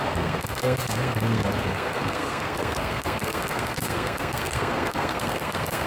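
Wood campfire crackling, with irregular sharp pops and snaps scattered throughout.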